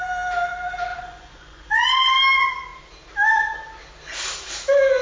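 A young woman crying: a string of high, drawn-out wailing sobs. The first is long and level, followed by shorter, louder cries that rise or fall, with a noisy breath between them.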